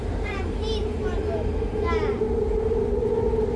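London Underground train running through a tunnel, heard from inside the carriage: a steady low rumble under a steady hum that grows louder about halfway through.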